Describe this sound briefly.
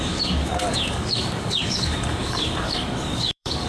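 Small birds chirping: many short, quickly falling chirps repeating irregularly throughout.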